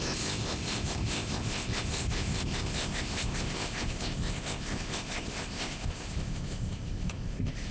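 A folding hand saw with a 180 mm blade cutting through a leafy branch in quick, even back-and-forth strokes that fade out near the end.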